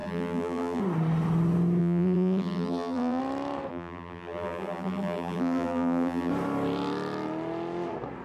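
Wiesmann GT sports car accelerating hard, its engine note climbing in pitch and dropping sharply at each upshift, then climbing again. This happens in two separate runs, with a gear change about a second in and another around the middle of the second run.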